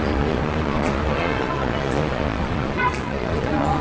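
Busy market ambience: crowd chatter and steady background din, with short pitched calls or toots cutting through about one and a half seconds in and again near the end.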